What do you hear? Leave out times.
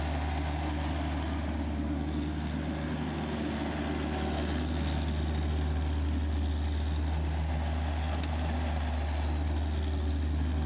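New Holland EC45 mini excavator's Mitsubishi four-cylinder diesel engine running steadily with a deep, even hum, shifting only slightly now and then.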